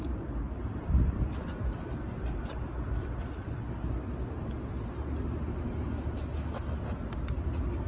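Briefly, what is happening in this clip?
Steady low rumble of distant traffic.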